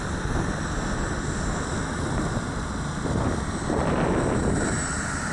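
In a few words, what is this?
wind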